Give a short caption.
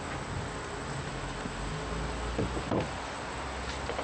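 Steady background hum of insects.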